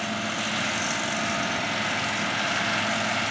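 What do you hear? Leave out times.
John Deere R4038 self-propelled fertilizer spreader running as it works across a field, a steady engine drone with a low hum.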